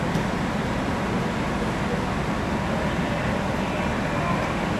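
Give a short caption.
Steady street noise of traffic and running vehicle engines, with people's voices faintly in the background.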